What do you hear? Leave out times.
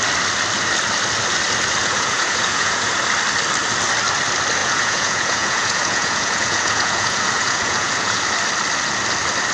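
A steady, even watery hiss with no breaks or sudden sounds.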